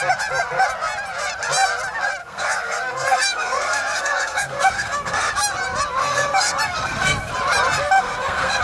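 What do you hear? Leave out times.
A large flock of geese honking, a continuous din of many overlapping calls with no break.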